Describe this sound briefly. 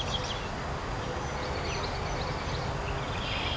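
Scattered high-pitched bird peeps and chirps over a steady outdoor background noise.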